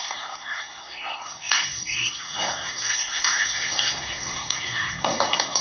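Scattered clicks and light knocks of a spoon against a plastic spice jar as powder is shaken out over a pan, with one sharp knock about one and a half seconds in.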